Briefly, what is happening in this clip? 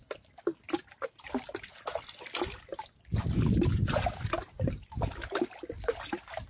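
Water sloshing and splashing at the side of a small fishing boat, with irregular small clicks and several dull low rumbles of handling, as a hooked piau is played and brought in.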